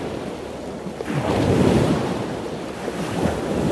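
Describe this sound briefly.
Ocean surf: waves breaking and washing in.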